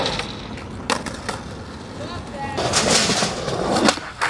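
Skateboard on pavement: wheels rolling and the board clacking down with sharp knocks, about a second in and again in a quick cluster near the end.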